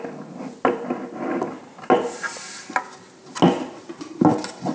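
Top shelf panel of a Monolith XL audio stand knocking against its hollow steel uprights as it is set down and shifted into place: about six sharp knocks, a second or so apart.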